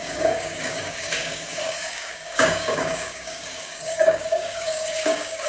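Kitchen sounds: a steady hiss like running water from a tap, with a few knocks of dishes and pots.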